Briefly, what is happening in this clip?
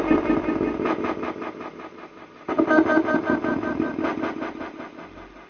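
Homemade spirit communication device playing through its echo speaker box: a rapidly chopped, echoing jumble of noise and pitched tones.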